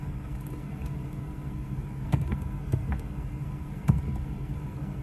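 Computer keyboard keystrokes: a few scattered key clicks over a steady low hum.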